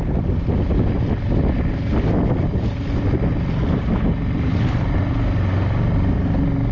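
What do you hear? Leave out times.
Small outboard motor driving an inflatable dinghy at a steady speed, with a constant low drone.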